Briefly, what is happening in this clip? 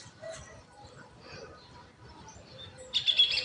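Small birds chirping faintly here and there.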